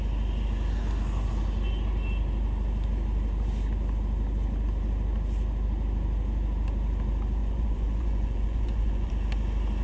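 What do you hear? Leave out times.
Steady noise of heavy rain on a street.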